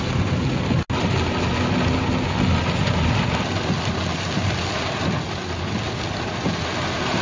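Heavy rain on a moving car, heard from inside the cabin as a steady noise over the low rumble of the engine and wet tyres. The sound drops out for an instant just under a second in.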